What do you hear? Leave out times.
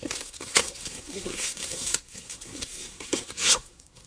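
Hands rubbing, scraping and turning a sealed cardboard trading-card box: irregular short scratchy strokes with a few sharp knocks.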